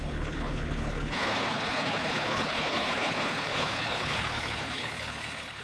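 Wood-Mizer LT40 Wide portable band sawmill running: a steady engine hum, which changes abruptly about a second in to the steady hiss of the band blade cutting through the log. The hiss fades out near the end.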